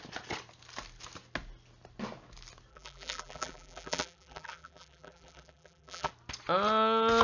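Plastic-wrapped trading-card boxes and packs being handled on a table: crinkling with scattered light clicks and taps as they are picked up and set down. Near the end a man's voice holds one drawn-out sound.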